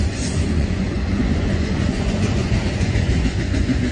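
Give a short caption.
Freight train of autorack cars rolling past close by: a steady rumble of steel wheels on rail with a clickety-clack over the rail joints.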